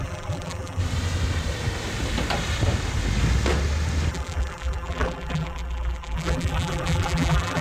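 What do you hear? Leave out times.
Heavy diesel construction machinery running, its engine working harder and easing off several times, with scattered knocks and clatters.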